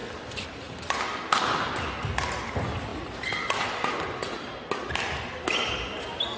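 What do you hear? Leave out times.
Badminton rally.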